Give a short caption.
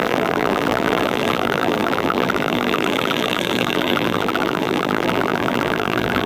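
Vintage tractor engine running steadily under load while pulling a mounted plough, heard from close alongside.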